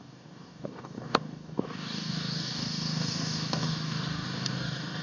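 A motor vehicle's engine hum, getting louder about two seconds in, with a steady high hiss over it. A few sharp clicks come just before the hum swells.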